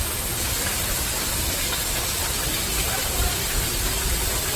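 Steady outdoor hiss with some low rumble, and faint distant voices now and then.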